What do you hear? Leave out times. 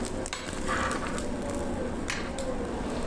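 Egg and toast sizzling on a steel flat-top griddle, with metal tongs and a metal spatula scraping and clicking against the griddle again and again as the egg sheet is rolled around the sandwich.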